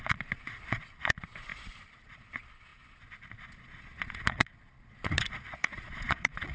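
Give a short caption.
Skis sliding and scraping over packed, chopped-up snow, with wind on the action camera's microphone.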